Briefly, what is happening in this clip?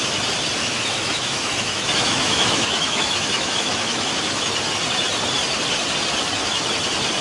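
Plasser & Theurer PM 1000 URM track formation rehabilitation machine running, giving a steady high-pitched mechanical noise.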